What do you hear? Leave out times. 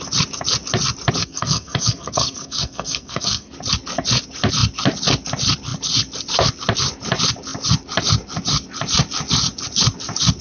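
Onion being grated on a stainless-steel box grater: quick, rhythmic rasping strokes.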